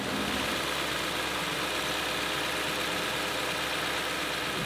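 An engine running steadily under an even, steady hiss.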